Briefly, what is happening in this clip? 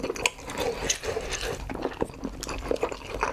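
Close-miked eating sounds: wet chewing and biting of spicy tteokbokki and glass noodles.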